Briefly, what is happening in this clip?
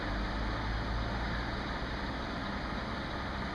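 Suburban electric multiple unit standing at the platform with doors open, its onboard machinery running with a steady hum.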